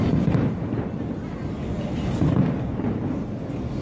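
Aerial fireworks shells bursting overhead: deep repeated booms, loudest about half a second in and again about two and a half seconds in, with one sharp crack about half a second in.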